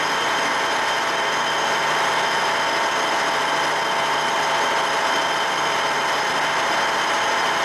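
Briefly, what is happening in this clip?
Kingston HR2000 heavy-duty gap-bed engine lathe running under power with its spindle turning and nothing being cut: a loud, steady whine from the geared headstock, several held tones over a low hum.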